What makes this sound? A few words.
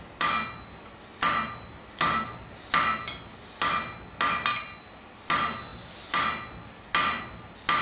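hammer on anvil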